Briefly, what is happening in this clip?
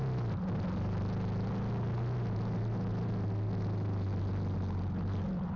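KTM 390 Adventure's single-cylinder engine running under steady throttle on a dirt track.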